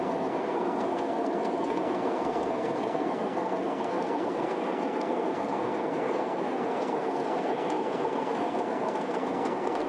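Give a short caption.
G scale model trains rolling along the track: a steady, even clatter of wheels on the rails.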